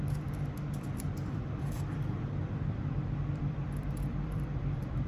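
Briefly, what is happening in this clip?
Fiskars scissors snipping grosgrain ribbon, trimming the bow's edge.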